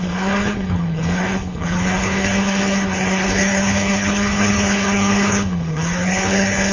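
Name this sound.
race car engine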